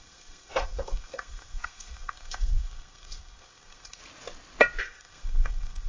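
A driftwood campfire crackling and popping with scattered sharp clicks, while whole fish sizzle in olive oil in a cast-iron Dutch oven hung over the flames. Intermittent low rumbles come and go.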